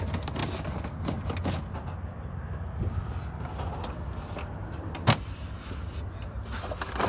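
Plastic dash trim being pulled and worked loose by hand, with rustling and two sharp plastic clicks, about half a second in and again near the end. A steady low rumble runs underneath.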